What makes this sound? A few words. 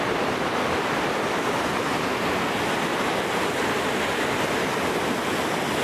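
waterfall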